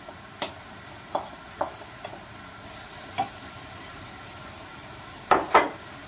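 Chopped onion scraped off a plate into a hot oiled frying pan with a wooden spoon: a run of light taps and scrapes over a faint steady sizzle of the onion starting to fry, with two louder knocks about five and a half seconds in.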